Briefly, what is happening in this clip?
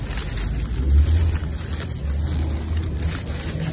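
Radish leaves rustling and crinkling as hands push through and handle the foliage, a crisp crackle that sounds almost like plastic.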